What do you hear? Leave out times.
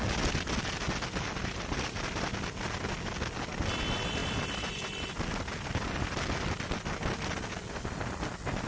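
Heavy wind buffeting a microphone moving at road speed on a motorcycle, with engine and tyre noise underneath.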